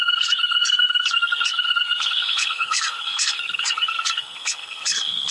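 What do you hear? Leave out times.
A chorus of frogs calling.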